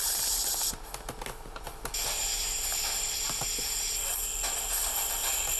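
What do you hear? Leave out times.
Night-time woods ambience: a steady high hiss with scattered crackles and clicks.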